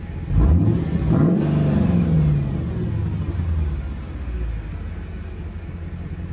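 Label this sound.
car engine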